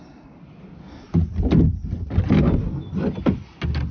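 Knocks and scrapes of hard plastic gear being handled against a plastic kayak. They start about a second in and come irregularly, with a few sharp knocks among them.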